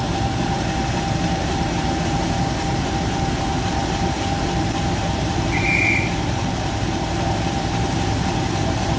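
Class 50 diesel locomotive idling steadily at a standstill: a low rumble with a constant whine. A short high whistle sounds once, about five and a half seconds in.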